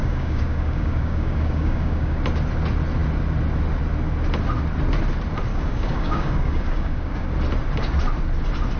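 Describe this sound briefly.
City bus heard from inside the cabin, its engine running with a steady low drone and loose rattles and clicks.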